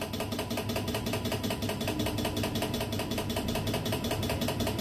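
DC short-remover power supply making a fast, even clicking buzz, about ten clicks a second, while it drives current into the shorted VGL line of an LCD TV panel to burn out the short.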